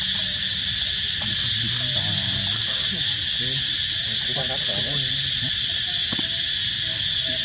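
A loud, steady, high-pitched insect chorus drones without a break, with faint voices underneath.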